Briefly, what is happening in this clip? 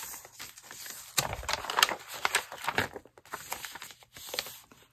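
Pages of an altered Little Golden Book junk journal being turned by hand: paper and translucent sheets rustling and crinkling.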